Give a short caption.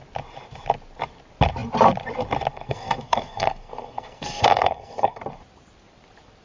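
Canoe being readied and pushed off through shallow reedy water.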